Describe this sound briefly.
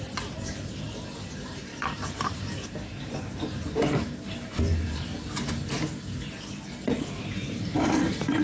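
Handling sounds of PVC plumbing fittings.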